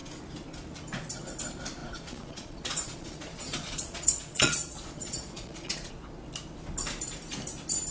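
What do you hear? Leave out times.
A pet dog making sounds now and then, mixed with forks clinking and scraping on plates as two people eat.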